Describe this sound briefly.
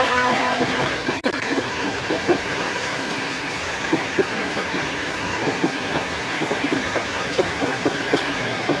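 Steady rolling noise of a passenger coach of an express train at speed, heard from inside, with wheels clicking over the rails.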